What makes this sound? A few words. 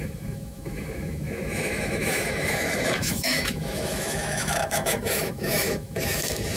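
marker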